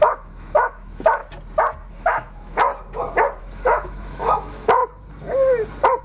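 Dogs barking repeatedly and excitedly at a familiar passing car, about two barks a second, with a couple of short whining yelps mixed in, over a low steady hum.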